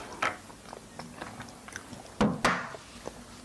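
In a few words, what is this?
drinking water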